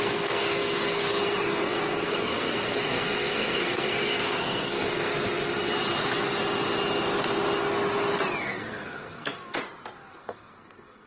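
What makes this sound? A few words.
vacuum cleaner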